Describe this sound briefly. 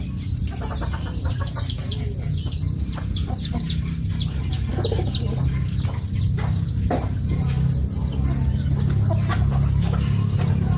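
Birds in a coop of Brahma chickens and pigeons: quick high chirps keep coming, with wings flapping and a few lower calls, over a steady low rumble.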